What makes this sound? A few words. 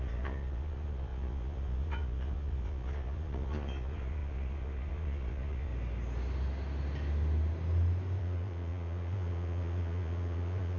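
drilling rig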